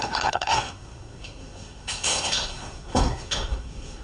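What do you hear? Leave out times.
Hand-operated hydraulic pump working a ram, with clicks and metal clatter.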